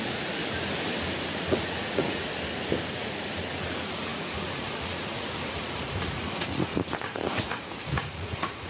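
Hammer blows on wood: a quick, irregular run of about a dozen sharp strikes in the second half, driving nails into timber roof framing, over a steady rushing noise.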